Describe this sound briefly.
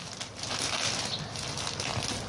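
A clear plastic polybag crinkling and rustling as fingers pick at and peel its sealing tape.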